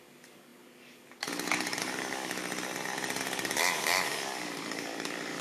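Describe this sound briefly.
Chainsaw up in the tree cutting into a limb.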